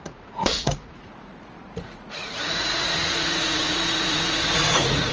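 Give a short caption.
Cordless drill boring through the sack barrow's metal toe plate into the wood beneath.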